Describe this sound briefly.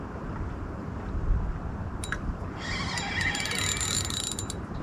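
Spinning reel's drag buzzing in bursts as a hooked pike pulls line against light line.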